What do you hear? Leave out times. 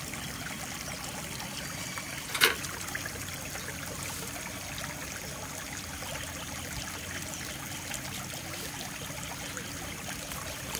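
Steady rushing of flowing water.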